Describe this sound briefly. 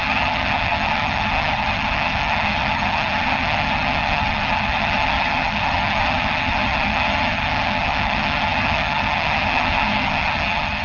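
Light aircraft's piston engine and propeller droning steadily in flight.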